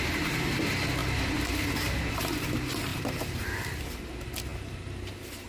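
A hand kneading and mashing a damp spice paste against the bottom of a large aluminium pot, with soft squishing and scraping and a few small clicks, over a steady low rumble.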